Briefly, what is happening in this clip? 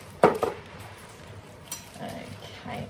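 Metal cutlery clinking as pieces are handled and taken out of their plastic wrapping.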